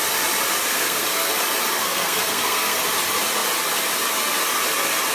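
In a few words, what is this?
hair dryer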